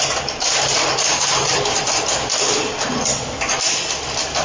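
A drum key loosening the tension rods on a PDP bass drum: irregular small metallic clicks and rattles as the rods are turned out.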